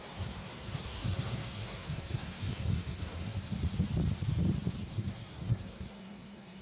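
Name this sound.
wind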